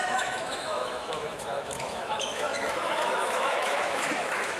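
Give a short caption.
A futsal ball being kicked and bouncing on a hard wooden court, sharp knocks that ring around a large sports hall, with players' shouts and voices echoing throughout.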